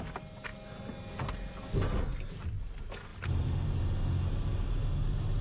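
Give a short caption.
Knocks and clatter in a vehicle cab.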